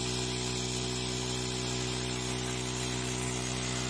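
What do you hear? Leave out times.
A Honda CD 70 motorcycle's small single-cylinder four-stroke engine runs steadily at constant speed, belt-driving a tubewell water pump under load.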